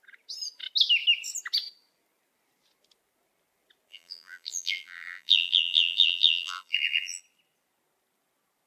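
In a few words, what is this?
songbird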